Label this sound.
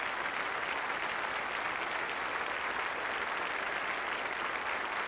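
applause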